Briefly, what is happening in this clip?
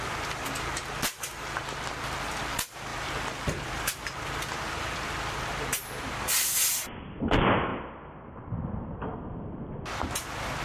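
PCP air rifles firing from a benchrest line.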